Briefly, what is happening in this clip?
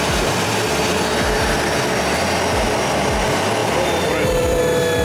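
Turbofan jet engine of a Boeing 737 test-bed airplane running at idle with a steady roar during an idle leak check.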